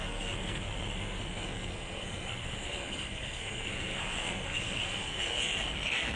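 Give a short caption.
Covered hopper cars rolling slowly along the track over the unloading pit, with a steady low diesel rumble from the EMD SW1200 switcher moving them.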